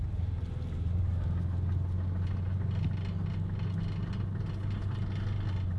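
Engine of a side-by-side utility vehicle running steadily at walking pace, a constant low drone.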